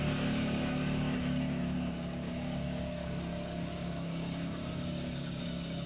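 Bighorn Explorer 400 side-by-side utility vehicle's engine running steadily as it drives away, slowly fading with distance.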